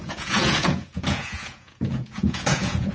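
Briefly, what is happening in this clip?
Brown packing paper crinkling and rustling as it is torn and pulled off a cardboard box, with the cardboard sliding and knocking. It comes in loud irregular bursts with brief pauses.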